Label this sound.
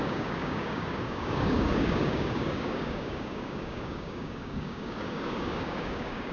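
ocean waves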